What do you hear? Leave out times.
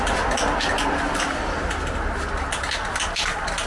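Aerosol spray-paint can being shaken, its mixing ball rattling in irregular clicks.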